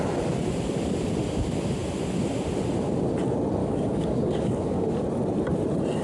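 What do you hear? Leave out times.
Steady rushing of a shallow stony river.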